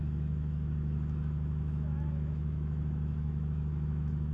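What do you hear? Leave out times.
Steady low machine hum that does not change, with faint distant voices over it.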